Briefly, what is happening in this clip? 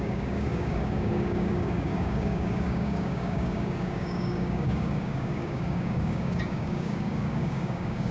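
MTR M-Train electric multiple unit slowing to a stop alongside a platform.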